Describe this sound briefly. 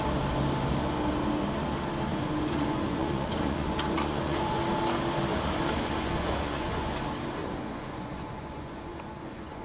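Doppelmayr detachable chairlift carrying its chair over the last tower and into the top station: a steady mechanical hum and whir with a heavy low rumble.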